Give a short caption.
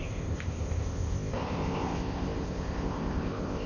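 Steady low outdoor rumble of traffic and wind on the microphone, with no distinct event standing out.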